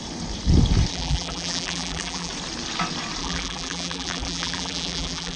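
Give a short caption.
Pieces of yellow bullhead catfish frying in hot oil.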